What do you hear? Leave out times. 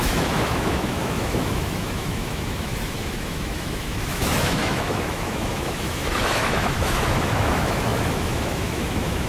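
Thunderstorm.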